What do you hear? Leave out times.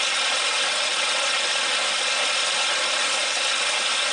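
Heavy hail falling on a covered porch roof, deck and yard, heard from under the porch: a loud, dense, steady din of hailstones striking.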